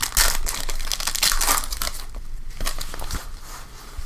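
Foil wrapper of a Panini Select football card pack being torn open and crinkled in the hands: a run of irregular crinkles and rips, loudest in the first second and a half.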